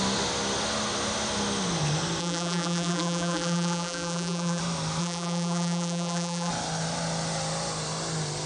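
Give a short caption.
Cummins turbo-diesel in a Dodge pickup under full load pulling a sled.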